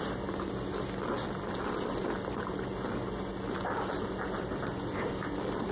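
Six-day-old English Mastiff puppies suckling and squirming against their nursing mother while she noses and licks them: a run of soft, irregular wet smacking and clicking sounds over a steady low hum.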